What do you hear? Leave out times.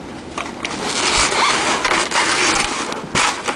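A machine being handled and lifted out of its white packing box: irregular scraping and rubbing of the packaging with a few knocks.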